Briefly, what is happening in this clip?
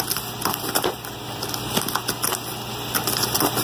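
Cats eating dry cat treats.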